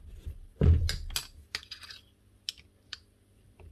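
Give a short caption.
Tools and metal parts being handled and set down on a workbench during a power-tool strip-down: about eight dull thunks spread through, with light clicks and small metal rattles in between.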